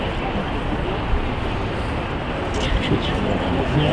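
Steady city street noise: a low traffic rumble with indistinct chatter of people standing around.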